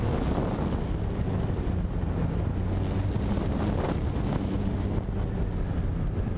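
Wind rushing over a camera mounted on a flying stunt kite: a steady, low rumble of wind buffeting the microphone.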